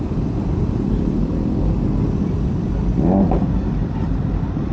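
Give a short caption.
Kawasaki ZX-6R inline-four on its stock exhaust running at low revs with a steady low rumble as the bike rolls slowly to a stop.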